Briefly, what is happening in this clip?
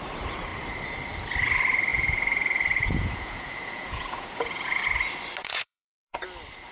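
Frogs calling at a lake.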